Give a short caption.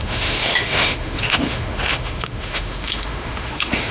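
People eating at a table: chewing, with many light clicks of chopsticks against bowls and plates.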